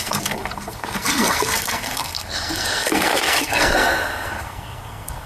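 Light splashing and sloshing of water at the edge of a pond, with one sharp knock about three seconds in.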